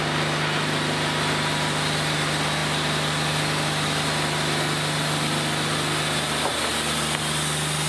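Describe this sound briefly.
Wood-Mizer LT40 hydraulic bandsaw mill running steadily while its band blade saws a squared cant.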